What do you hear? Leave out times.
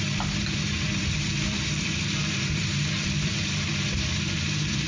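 Cubes of pork belly with onion and garlic sizzling as they fry in a stainless steel pot, stirred with a wooden spoon.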